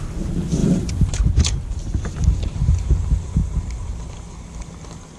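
Wind buffeting the camera microphone: a low, uneven rumble with a few sharp clicks about a second in, dying down toward the end.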